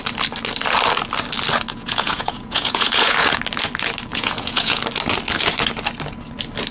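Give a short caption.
Foil Pokémon booster pack wrapper being torn open and crinkled by hand.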